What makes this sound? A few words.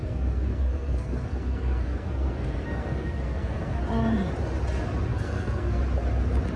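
escalator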